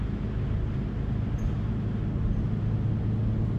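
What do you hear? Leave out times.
Cabin noise of a New Flyer XDE60 diesel-electric hybrid articulated bus under way: steady drivetrain drone and road rumble.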